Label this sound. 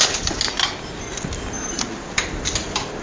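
clicks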